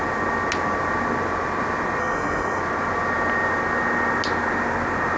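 Three sharp snaps of small dry spruce and fir twigs being broken by hand for a small wood fire, over a steady hiss.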